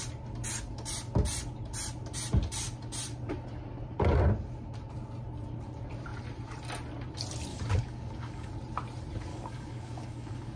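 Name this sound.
spray bottle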